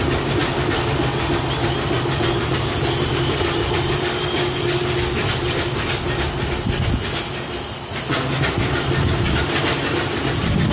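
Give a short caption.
Quadcopter's four Sunnysky 980 kV brushless motors and propellers running with a steady hum.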